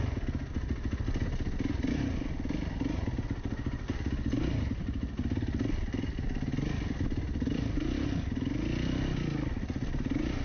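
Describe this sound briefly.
2006 Yamaha YZ450F's single-cylinder four-stroke engine being ridden, its revs rising and falling over and over as the throttle is worked.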